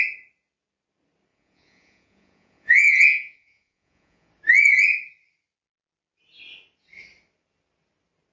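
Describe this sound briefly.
Black-capped lory calling in clear whistles.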